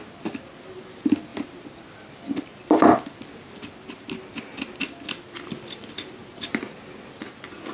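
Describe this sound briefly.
Metal clicks and knocks from pliers and small steel nuts as the nuts are unscrewed from a small induction motor's bolts and set down on a table. The knocks are scattered.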